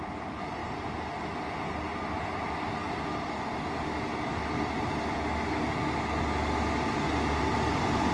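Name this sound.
freight train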